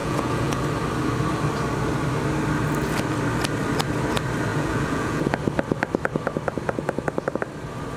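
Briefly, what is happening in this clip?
A steady mechanical hum with a low drone.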